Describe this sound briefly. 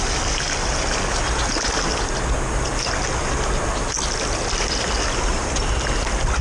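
Steady low rush of river water with small splashes and ticks.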